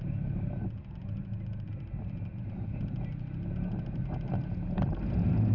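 Polaris RZR XP side-by-side's engine running as it drives along, growing louder under more throttle in the last couple of seconds, with a sharp knock about four and a half seconds in.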